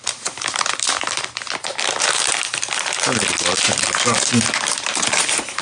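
Clear plastic bag crinkling and crackling irregularly as it is handled and opened around a pair of fabric-and-leather gloves. A voice speaks briefly about halfway through.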